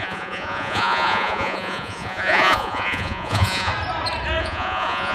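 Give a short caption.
Live basketball game sound in a gymnasium: a ball bouncing on the hardwood court with scattered sharp knocks, under a steady mix of players' and spectators' voices.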